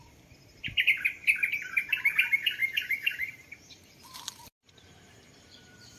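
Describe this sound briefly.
Songbird chirping.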